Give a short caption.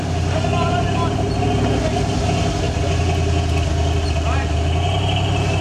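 The engine of a lifted early Ford Bronco runs steadily while a winch hauls the truck up a steep dirt slope.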